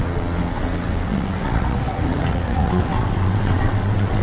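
City street traffic with a vehicle engine running, a low steady hum that grows stronger in the second half. Faint short high-pitched tones sound three times.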